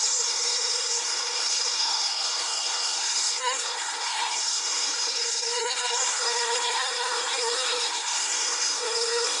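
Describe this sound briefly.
Compact trim router spinning up and routing a shallow square recess in laminated chipboard.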